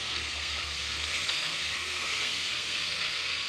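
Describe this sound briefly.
Tomatoes and spices sizzling in hot mustard oil in a steel kadhai, stirred with a metal spatula.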